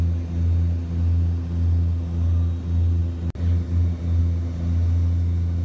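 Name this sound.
airplane engine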